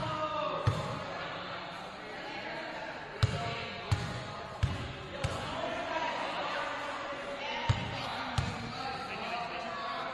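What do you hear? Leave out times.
A basketball bouncing on a hardwood gym floor, about a dozen thuds at uneven intervals, some in quick pairs, under voices chattering in the echoing gym.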